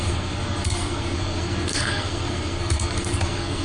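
About five faint computer mouse clicks, scattered over a few seconds, over a low steady hum.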